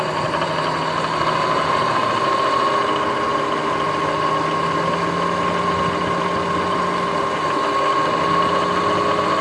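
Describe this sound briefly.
Sur-Ron electric dirt bike under way: the electric motor and chain drive whine steadily over road noise.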